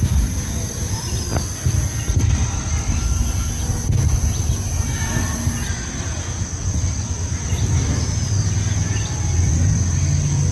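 Outdoor ambience at a grass football pitch during play: a fluctuating low rumble on the microphone with a steady thin high drone of insects, broken by a few dull thumps in the first four seconds.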